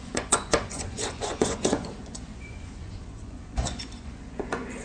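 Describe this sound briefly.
Small repair tools and screws clicking, tapping and scraping against an opened smartphone's frame, in several quick clusters of light clicks.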